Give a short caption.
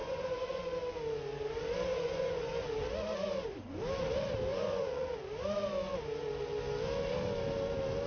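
Small FPV quadcopter's electric motors and propellers whining.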